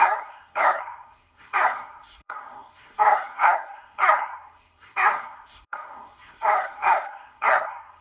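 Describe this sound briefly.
Yorkshire terrier barking: sharp, high barks in quick runs of two or three, again and again without a break.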